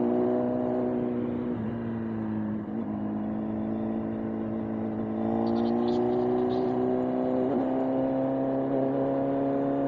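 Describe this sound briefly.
Motorcycle engine running under way, its pitch climbing as it accelerates and dropping sharply at each gear change.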